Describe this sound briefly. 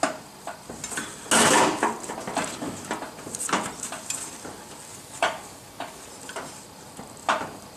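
Irregular clinks, knocks and rustles of gloved hands handling metal and plastic parts inside a kerosene bullet heater's sheet-metal housing.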